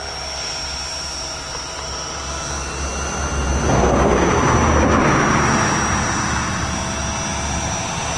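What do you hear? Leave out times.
Align T-Rex 500 electric RC helicopter with a Scorpion brushless motor in flight: a steady whine of motor and rotor blades made of several tones.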